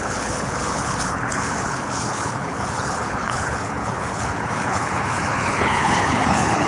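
Road traffic noise from passing cars, an even rush of tyres on the road that swells as a car approaches near the end, with some wind on the microphone.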